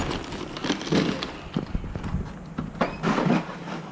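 Irregular handling and movement noise: scattered clicks and knocks with a few short thumps, about one and three seconds in, and light rustling between them.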